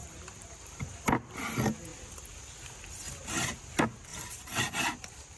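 Large curved knife sawing through a tuna on a wooden board in short scraping strokes, with two sharp knocks of the blade on the board, about one and a half seconds in and again about four seconds in.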